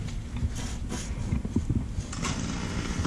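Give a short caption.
PowerTek stump grinder's small gasoline engine running hard while its cutting wheel grinds into a dead palm stump, with scattered knocks from the cutter.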